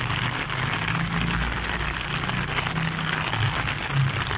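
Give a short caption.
Steady rain falling on a wet concrete rooftop.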